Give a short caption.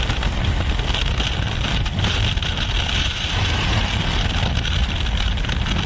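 Freefall wind buffeting the camera's microphone: a loud, steady rush, deepest at the bottom, with a higher hiss that swells now and then.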